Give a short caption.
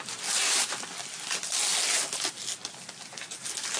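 Gift wrapping paper being torn and crumpled as a present is unwrapped by hand. There is a run of short rips and crinkles.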